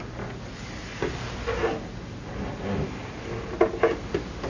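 Scattered wooden knocks and scuffs as the wall bed's wooden cabinet is shifted and seated on its subfloor, with a few sharper knocks close together near the end.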